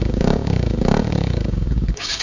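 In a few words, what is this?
motorcycle exhaust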